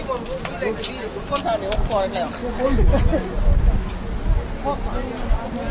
Soundscapes > Urban
LNDN SOUNDS 037
Recordings from near a street market stall in a mostly Indian / Bangladeshi neighborhood of London. Quite noisy and chaotic. Unprocessed sound, captured with a Zoom H6
bustling, city, london, market, neighbourhood